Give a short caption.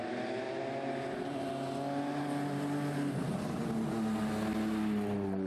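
Rally car engines running hard on a gravel stage, revving up and dropping back through gear changes as the cars pass, across several edited shots.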